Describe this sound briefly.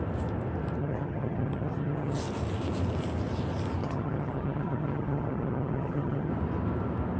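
Steady rumbling noise inside an underground Montreal Métro station.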